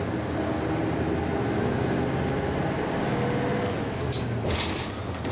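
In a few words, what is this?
bus engine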